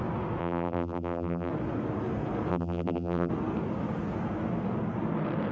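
Jet noise from an F-22 Raptor's twin Pratt & Whitney F119 turbofan engines as the fighter manoeuvres overhead: a loud, steady rush that swells a little about two and a half seconds in.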